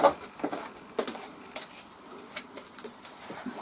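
Soft, scattered clicks and handling noises from a roll of wide elastic and a tape measure being picked up and handled.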